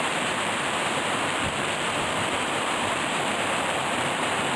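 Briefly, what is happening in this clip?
Steady, even rushing noise with no distinct knocks or pauses: exhibition-hall background mixed with O gauge model trains running on their track.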